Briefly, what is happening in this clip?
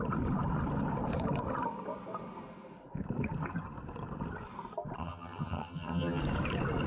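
A diver breathing, heard through an underwater camera.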